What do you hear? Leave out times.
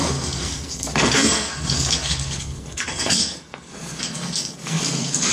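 Broken ceramic tile and concrete chunks clattering and scraping as they are gathered by hand off the floor and dropped into a plastic bucket, in irregular bursts of clinks and knocks.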